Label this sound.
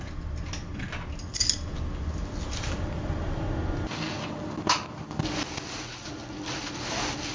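handling noise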